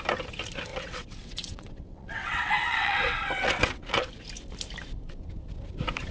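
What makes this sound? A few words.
rooster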